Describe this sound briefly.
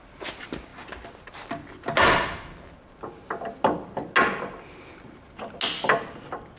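Metal clicks and knocks from the winch hook and its coupler being handled.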